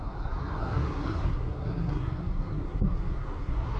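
Road traffic passing close to a moving bicycle: a car going by about half a second in, and another vehicle growing louder near the end, over a steady low rumble. A single sharp knock about two and a half seconds in.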